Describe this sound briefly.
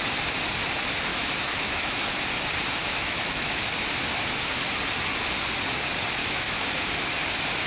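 Steady rush of water tumbling over small rocky cascades in a shallow stream.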